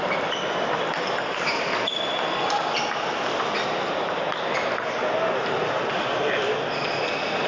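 Celluloid-type table tennis balls clicking off bats and tables in a rally, short sharp ticks at irregular spacing, some with a brief ringing ping, and more ball clicks from neighbouring tables. Under them runs a steady babble of voices in a large echoing sports hall.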